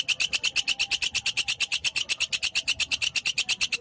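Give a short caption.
Walang kecek, a katydid, singing: a loud, steady, very rapid train of high, sharp ticking chirps that does not pause.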